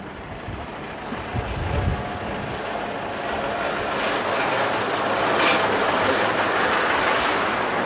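Two Model T Fords, with four-cylinder side-valve engines, driving towards the listener and passing close by. Their running grows steadily louder as they approach and is loudest as they go past in the second half.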